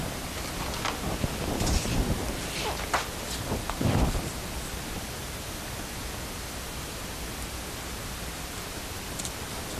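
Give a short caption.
Handling noise as square painted canvases are lifted off and slid across the work table: scattered rustles, soft knocks and a few sharp clicks over a steady background hiss.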